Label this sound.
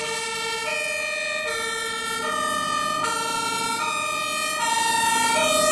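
fire engine siren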